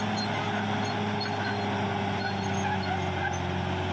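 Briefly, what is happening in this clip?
Caterpillar D6R XL bulldozer's diesel engine running steadily.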